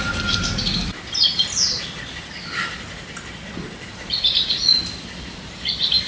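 Small birds chirping in short, scattered calls over a faint outdoor background. A low steady rumble cuts off suddenly about a second in.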